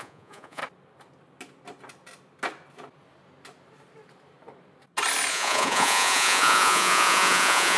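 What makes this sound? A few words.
hammer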